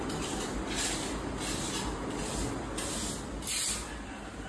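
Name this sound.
spray gun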